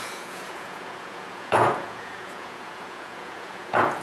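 Two sharp knocks, about two seconds apart, as a sharpened wooden stick is driven into the eye of a husked coconut to open it.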